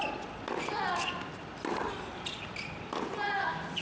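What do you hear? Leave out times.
Tennis rally.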